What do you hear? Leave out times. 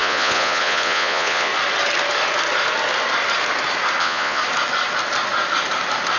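O-gauge model trains running on three-rail track: a steady whirr of electric motors and wheels rolling on the rails.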